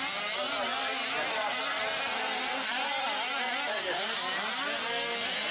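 Several 1/5-scale petrol RC trucks' small two-stroke engines running together in a race, their pitches rising and falling as they rev up and back off.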